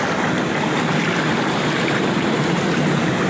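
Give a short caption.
Steady rushing wash of floodwater on a flooded street, with a low steady hum underneath.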